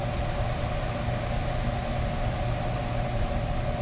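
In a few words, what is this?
dam spillway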